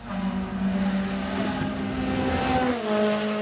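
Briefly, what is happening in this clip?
World Rally Championship Rally1 cars' turbocharged four-cylinder engines driven hard on gravel stages.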